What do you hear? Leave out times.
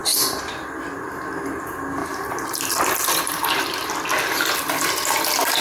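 Tap water pouring in a steady stream into a plastic bucket half full of water, with a few brief splashes.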